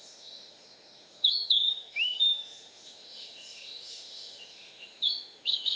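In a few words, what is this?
songbird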